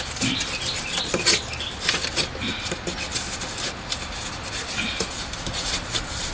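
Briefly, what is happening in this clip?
Scattered clicks, taps and rustles of hands working a piece of cardboard and tools into a truck's engine bay.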